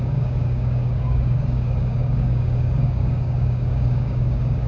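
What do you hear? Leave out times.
Steady low mechanical hum with a constant droning pitch and a faint even hiss above it.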